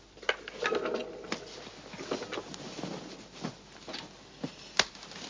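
A series of light clicks and knocks, such as crockery and cutlery being handled on a meal tray, with a sharper knock about four and a half seconds in.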